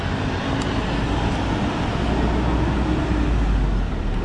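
Steady outdoor street noise with a low rumble that grows louder about two seconds in.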